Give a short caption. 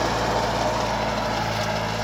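John Deere 955 compact tractor's three-cylinder diesel engine running steadily as the tractor drives on grass.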